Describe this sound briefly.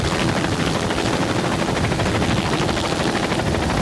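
An engine running steadily at a constant speed under a loud rushing noise.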